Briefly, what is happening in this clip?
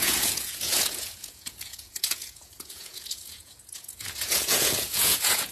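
Dry leaves and plant debris rustling and crackling in irregular bursts.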